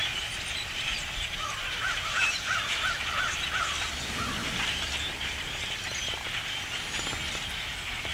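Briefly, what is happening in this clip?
A huge flock of blackbirds calling all at once: a dense, steady chatter of many overlapping chirps and whistles.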